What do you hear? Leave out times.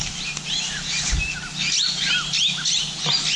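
Many short chirping bird calls, one after another.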